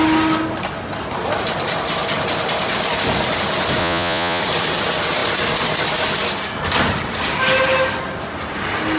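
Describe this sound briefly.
Automatic chain link fence weaving machine running: a loud, dense, rapid metallic clatter from the wire-forming head. The clatter dips briefly several times, with short pitched tones near the dips.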